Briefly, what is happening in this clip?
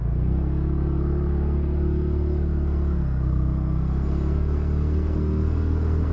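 Motor scooter's small single-cylinder engine running while under way, a steady hum that rises and falls a little in pitch.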